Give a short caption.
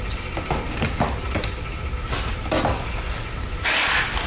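Hands fitting an electric bike's rear wheel and hub motor into the frame: scattered light clicks and knocks of metal parts.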